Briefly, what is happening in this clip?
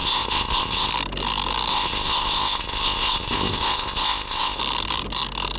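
Big conventional offshore fishing reel being cranked, its gears whirring steadily as line is wound in on a heavy shark rod.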